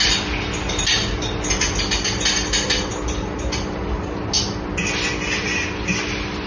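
A kitchen utensil scraping and tapping irregularly against a pan, chopping up eggs, over a steady low hum.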